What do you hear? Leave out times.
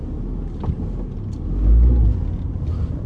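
Car cabin noise while driving.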